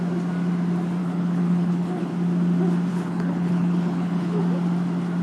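Steady low electrical hum with faint hiss: the background noise of the recording, with no speech.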